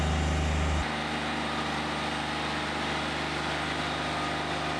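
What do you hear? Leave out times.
Yanmar diesel engine of a Wood-Mizer LT40 Wide sawmill running steadily, freshly started after an oil change.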